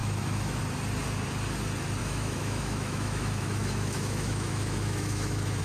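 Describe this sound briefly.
Riding lawn mower engine running steadily as it mows.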